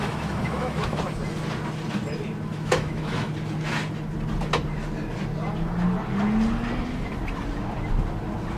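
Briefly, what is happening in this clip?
City bus heard from inside the cabin: the engine runs with a steady low hum under road noise, with clicking and rattling from the cabin.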